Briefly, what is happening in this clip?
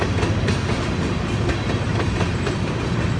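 Freight cars (tank cars and covered hoppers) rolling past, with a steady run of wheels clicking and clacking over the rail joints.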